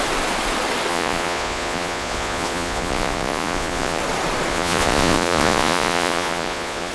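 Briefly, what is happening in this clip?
Wind and water rushing aboard a moving yacht on open sea: a steady noisy rush.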